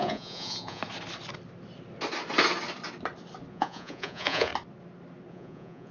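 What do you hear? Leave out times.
Pancake cooking in a small galley.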